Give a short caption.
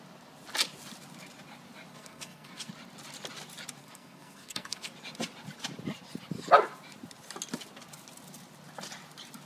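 A dog giving a few short barks.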